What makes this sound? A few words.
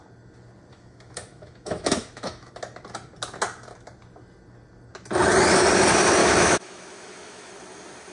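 blender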